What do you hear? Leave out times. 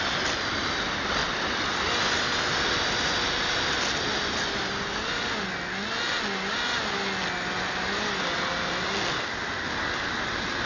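A radio-controlled model airplane's motor heard from a camera mounted on the plane in flight: a steady rush of wind on the microphone with a high motor whine whose pitch wavers.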